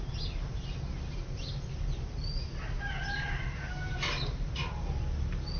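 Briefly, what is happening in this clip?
Birds chirping off and on over a steady low hum.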